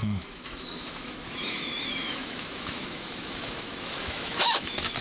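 Bees buzzing around an opened beehive, with a bird chirping twice in the first couple of seconds. The cloth cover over the frames rustles about five seconds in.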